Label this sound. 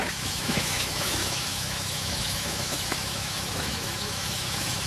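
frying meat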